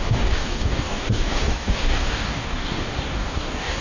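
Skis sliding over rutted, lumpy snow, with faint wind on the camera microphone and several low knocks, the loudest right at the start.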